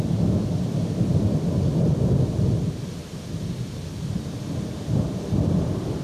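Thunder rolling: a low rumble that comes in suddenly, stays loud for about three seconds, eases, then swells again about four and a half seconds in.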